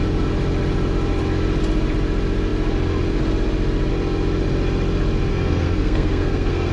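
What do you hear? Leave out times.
Compact tractor engine running steadily while it drives with a load of brush in its front loader bucket.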